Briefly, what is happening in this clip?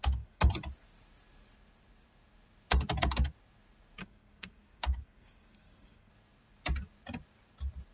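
Typing on a computer keyboard: irregular runs of key presses broken by short pauses.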